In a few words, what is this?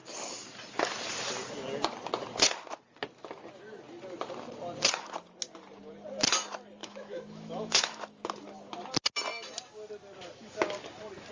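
pistol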